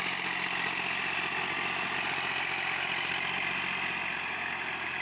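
Diesel tractor engines running steadily under load as a Zetor tractor tows a mired Ursus tractor and its trailer out of mud.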